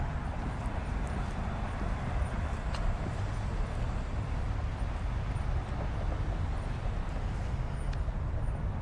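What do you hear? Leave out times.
Steady road-traffic noise from a busy street, an even wash of sound over a strong low rumble.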